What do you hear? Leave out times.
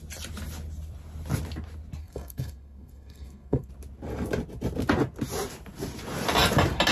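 Scissors and hands working on a large cardboard computer box to open it.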